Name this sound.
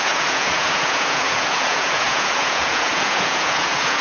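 water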